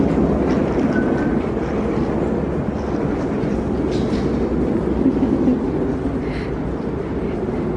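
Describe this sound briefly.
Wheeled suitcase being pulled over a rough tarmac walkway: a steady rumble from its wheels.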